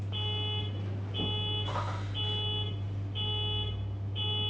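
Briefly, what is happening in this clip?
Sound decoder of a Hattons OO gauge Class 66 model locomotive playing through its onboard speaker.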